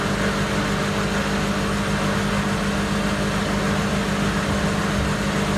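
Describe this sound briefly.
Bosch WAT28370GB front-loading washing machine in an intermediate spin: the drum spins at a steady speed, with a steady motor hum and whir that holds one pitch throughout.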